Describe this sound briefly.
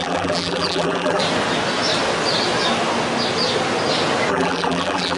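Small birds chirping over and over, high and brief, against a steady outdoor rushing noise.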